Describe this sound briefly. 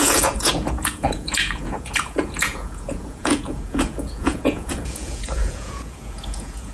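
Close-miked eating sounds of a person chewing mushrooms in sauce: irregular wet smacks and soft crunchy bites. It starts faint.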